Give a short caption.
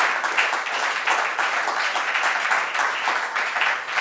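Audience applauding: a roomful of people clapping steadily.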